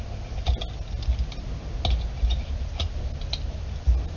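Irregular small clicks and taps of hands working the old TPMS sensor and valve stem loose inside a truck wheel rim, over a low rumble.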